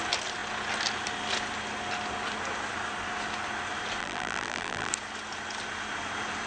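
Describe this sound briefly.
Diesel locomotive engine idling: a steady hum with a constant whining tone over it, and a few short clicks.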